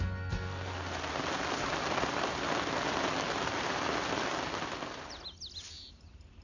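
Heavy rain falling on the water, a steady dense hiss that fades out about five and a half seconds in.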